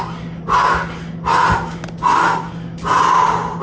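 Heavy, rapid breathing from a person exercising hard through plank-to-low-plank transitions, a forceful breath roughly every three-quarters of a second, the sign of fatigue late in the set.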